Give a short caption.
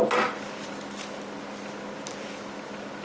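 Scissors cutting plastic canvas.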